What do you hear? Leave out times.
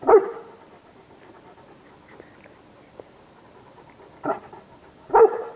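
Newfoundland dog giving short single barks.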